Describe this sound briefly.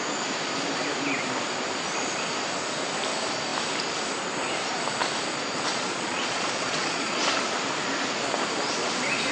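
Forest ambience: a steady insect drone with a thin high whine, and a few short chirps scattered through.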